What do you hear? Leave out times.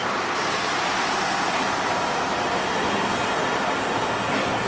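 Bangladesh Railway broad-gauge passenger coaches rolling past at close range.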